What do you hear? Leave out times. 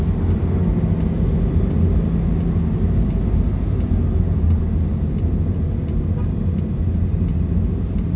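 Car on the move.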